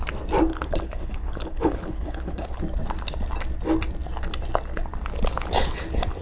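German shepherd licking and chewing a soft treat from a small bowl: a quick, irregular run of wet clicks and smacks from its tongue and jaws against the dish.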